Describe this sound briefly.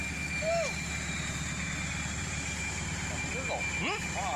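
Engine of a loaded Daihatsu Delta lorry stuck in mud, running steadily.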